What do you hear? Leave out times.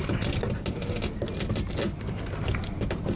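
Irregular small clicks, taps and rustles of fingers handling a model railway semaphore signal, working its base into place so it sits upright.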